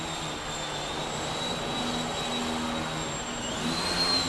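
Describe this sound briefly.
Small indoor foam RC aerobatic plane's electric motor and propeller whining in flight.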